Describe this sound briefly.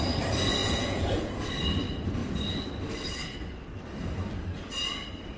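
Electric passenger train running through the station, its wheels squealing in repeated high-pitched bursts on the curved track over a low rumble. The sound fades steadily as the train draws away.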